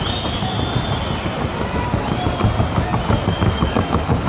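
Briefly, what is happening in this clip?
A Colombian trocha mare's hooves beating out the fast, even rhythm of the trocha gait.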